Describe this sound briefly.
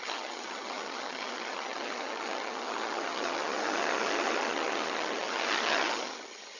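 Ocean surf.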